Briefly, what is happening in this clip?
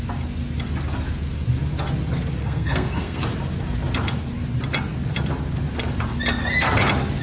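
Electric motors and gears of a radio-controlled toy excavator whirring and clicking as it digs and swings its arm, over a steady low hum, with short high whines coming and going.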